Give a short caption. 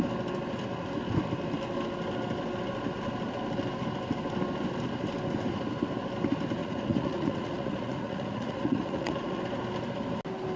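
Erkunt Nimet 70e tractor engine running steadily under load, heard from inside the cab, a constant drone over a rough rattle.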